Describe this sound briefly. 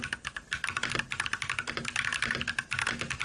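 Continuous fast typing on a mechanical keyboard with stock Tecware Pearl Salmon tactile switches, in a 60% aluminium case with an aluminium plate.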